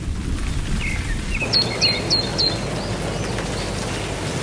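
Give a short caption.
Steady rushing-water noise with birds chirping over it.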